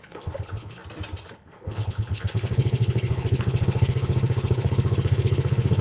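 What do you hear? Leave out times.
Yamaha Vega ZR motorcycle's single-cylinder four-stroke engine being kicked over repeatedly and hard to start.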